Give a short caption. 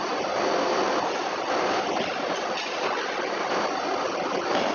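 Forge-shop machinery running: a loud, steady mechanical din with faint irregular clanks, and no single heavy hammer blow standing out.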